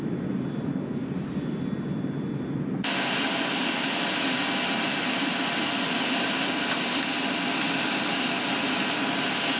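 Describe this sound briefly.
AH-64 Apache helicopters' rotors and twin turboshaft engines running, a heavy, dense rumble as they fly.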